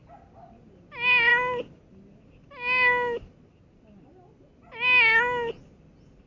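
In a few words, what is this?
cat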